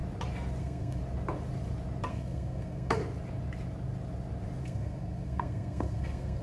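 A wooden spatula stirring chicken pieces in sauce in a nonstick wok, with scattered scrapes and taps against the pan and one louder knock about three seconds in, over a steady low hum.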